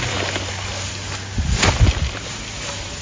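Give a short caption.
Bundles of harvested rice stalks beaten by hand against a wooden threshing frame to knock the grain loose.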